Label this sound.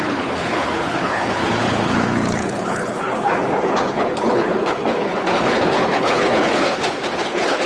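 tram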